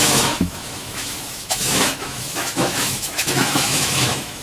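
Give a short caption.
A hand stroking a cat's head and fur close to the microphone: soft rubbing swishes that come and go irregularly.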